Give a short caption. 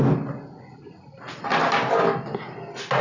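Handling knocks from a small metal-and-plastic quartz room heater being lifted and set down on a wooden tabletop.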